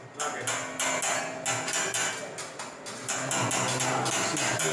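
Metal spatula clacking on a teppanyaki steel griddle as fried rice is chopped and tossed, a quick run of sharp taps, several a second.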